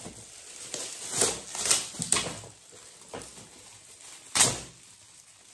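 Metallic foil gift wrap crinkling and tearing as presents are unwrapped by hand: irregular rustling with several sharp rips, the loudest a little after four seconds in.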